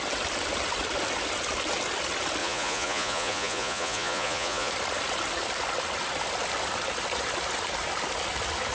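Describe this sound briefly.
Small mountain stream pouring and splashing over mossy rocks in a steady rush of water.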